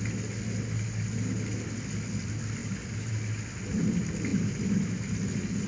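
Steady low hum under a hissing background noise, with a low rumble that grows louder about four seconds in.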